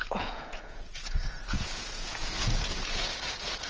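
Footsteps on stony, gravelly ground, a few soft scuffs and thuds.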